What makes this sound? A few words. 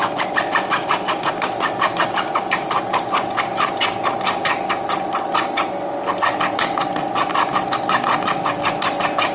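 spoon in sieve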